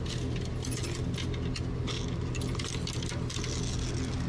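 Light metallic clicks and jingles, the spinning reels and lures on fishing rods knocking about as the rods are gathered up off the grass, over a steady low hum.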